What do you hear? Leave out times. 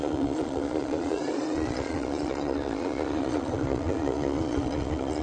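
Radio-controlled scale Caterpillar bulldozer working dirt: a steady hum from its drive and hydraulics, with rough track and ground noise.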